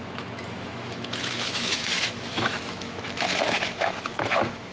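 Cardboard box and packaging being handled and rummaged through, rustling and crinkling in several bursts, with a few sharp crackles near the end.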